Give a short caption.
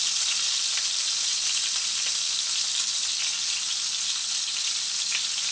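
Beef entrecote steak sizzling in hot oil in a stainless steel frying pan.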